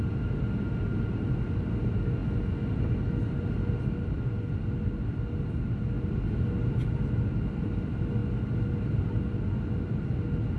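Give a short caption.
Cabin noise of a Boeing 737-700 descending on approach, heard from a seat beside the wing: the steady low rumble of its CFM56-7B engines and the rushing air, with a thin steady whine on top.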